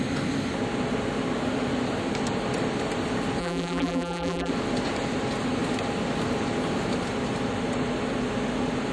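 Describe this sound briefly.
CNC lathe grooving a steel shaft with a carbide grooving insert under coolant: a steady machine hiss and hum with a few faint steady tones and occasional light ticks.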